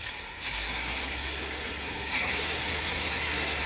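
Diesel tractor engines running under heavy load in a tractor pulling contest, growing louder about two-thirds of a second in and again a little past two seconds.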